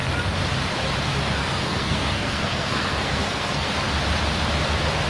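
Steady rushing of a fast-flowing river, with low wind rumble on the microphone.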